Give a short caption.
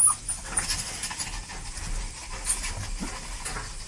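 Chihuahua puppies panting and scuffling about.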